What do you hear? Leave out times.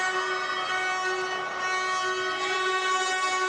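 Spectators' handheld horns blown continuously, several of them at once on long, steady, overlapping notes: the headache-inducing horn noise of the crowd.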